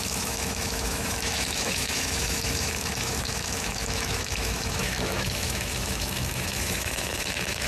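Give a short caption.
Tomahawk steak searing in a hot pan of foaming butter and thyme.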